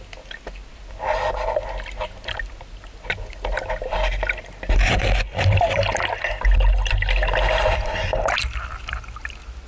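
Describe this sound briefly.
Water heard through an underwater camera housing: a steady low rumble with scattered small clicks and bubbles.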